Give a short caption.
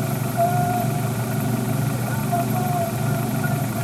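A car engine idling, a faint, steady low hum.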